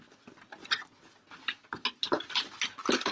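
A cardboard camcorder box and its paper inserts being handled: quiet, scattered taps and rustles.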